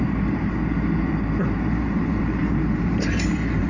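Steady hiss of a lit glassworking bench torch, with a single faint click about one and a half seconds in and a brief light clink a little after three seconds.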